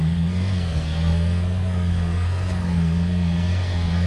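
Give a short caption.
Suzuki GSX-R600 inline-four engine revving up and down over and over as the bike is ridden through a cone course. Short bursts of throttle rise in pitch, with several big climbs, and between them come quicker small throttle pulses.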